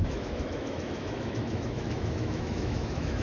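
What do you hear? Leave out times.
Steady rush of central air conditioning blowing from a ceiling vent, with a ceiling fan running.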